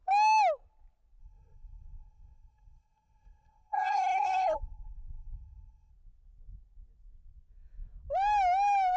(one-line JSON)
{"title": "Echo leider nicht hörbar", "date": "2011-07-08 16:02:00", "description": "Echo ausprobiert, zweiseitig sogar, jedoch sehr leise und verzögert, Windgeräusche dominieren", "latitude": "46.37", "longitude": "7.68", "timezone": "Europe/Zurich"}